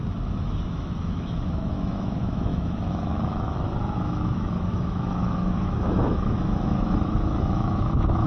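Traffic on a nearby road: a steady rumble of passing vehicles, with an engine growing slightly louder in the second half.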